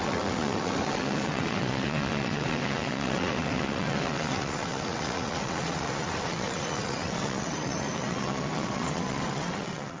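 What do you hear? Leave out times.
Diesel engines of an asphalt paving train, a Vögele material feeder and paver with trucks alongside, running steadily under load.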